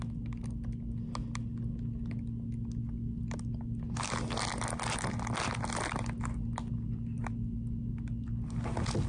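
Crinkling of a plastic snack-cake package (Oreo Cakesters) being handled, loudest in a two-second stretch about three and a half seconds in and again briefly near the end, with scattered small clicks between.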